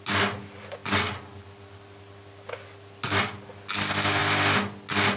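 Electric arc struck between two carbon rods fed by an old-style Sigweld TransArc stick welder at about 140 amps. Three short crackling strikes as the rods touch, then an arc held for about a second with a loud buzz, then more strikes near the end.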